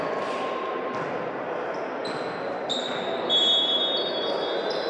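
Repeated high-pitched squeaks of players' sneakers on an indoor court floor during a volleyball rally, with the loudest squeak about three and a half seconds in, over the murmur of the gym.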